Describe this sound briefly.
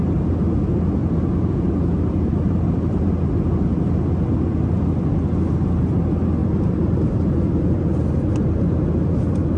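Cabin noise of a Boeing 737-800 in flight: a steady low rumble of its engines and rushing air, with a few faint clicks from the paper menu and safety card being handled.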